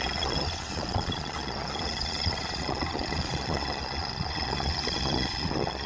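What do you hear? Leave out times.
Diesel engines of a single-drum road roller and a bulldozer running steadily on a dirt site, with wind buffeting the microphone.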